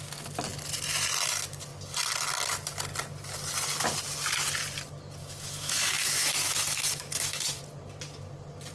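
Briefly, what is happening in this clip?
Plastic cling film being peeled off a tub of frozen ice cream and crumpled, in three crinkling, tearing stretches.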